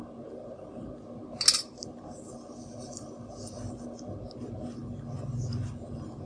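A single sharp metallic click about one and a half seconds in, over a steady low hum, with a short dull thump near the end.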